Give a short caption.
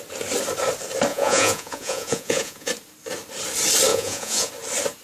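Cardboard DVD box set being handled: the folded disc case and paper insert rubbing and sliding against the cardboard box, with a few light taps and scrapes.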